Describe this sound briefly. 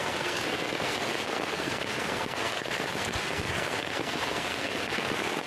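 Heavy rain falling steadily on standing floodwater and wet ground, a dense, even hiss of countless drops with no let-up.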